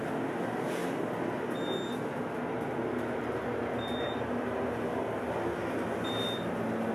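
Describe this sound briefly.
Innovation traction elevator cab in motion: a steady rush and rumble of travel inside the car.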